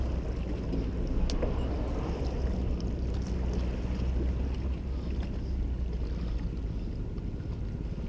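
Wind buffeting an action camera's microphone, a steady low rumble, with a single sharp click a little under one and a half seconds in.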